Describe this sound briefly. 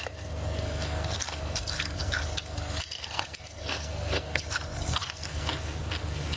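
Thick freezer frost being scraped and crunched: irregular rasping scrapes over a steady low hum.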